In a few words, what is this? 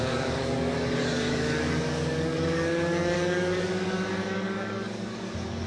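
motorcycle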